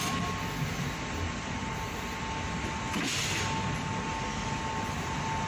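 Passenger train running along the track, heard from an open carriage door: a steady rumble and rush of air with a thin steady whine. Two louder rushes of noise come through, one at the start and one about two and a half seconds in.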